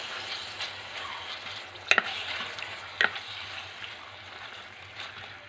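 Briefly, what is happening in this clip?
Marinated beef tapa frying in hot oil in a stainless steel pan. A few knocks come first.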